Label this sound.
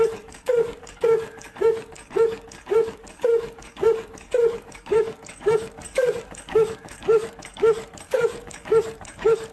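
model engine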